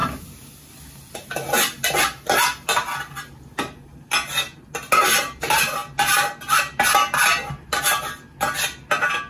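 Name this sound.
spoon and pot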